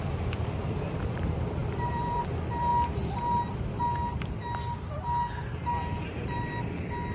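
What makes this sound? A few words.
backup alarm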